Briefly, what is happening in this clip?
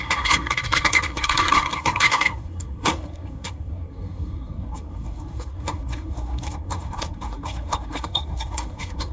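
Plastic cover of a Square D well-pump pressure switch being pushed and worked into place by hand: scraping and rubbing with scattered clicks.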